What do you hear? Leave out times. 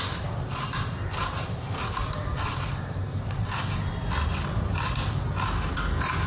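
A kitchen knife slicing a red onion on a stainless steel plate.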